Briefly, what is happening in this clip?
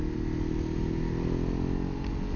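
Motorcycle engine running under way.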